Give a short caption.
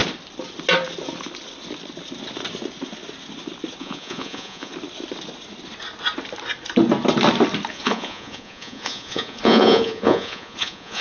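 Cookware and metal utensils being handled.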